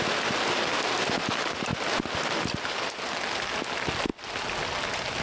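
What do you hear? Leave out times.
Steady rain falling on umbrellas and wet paving, an even hiss throughout.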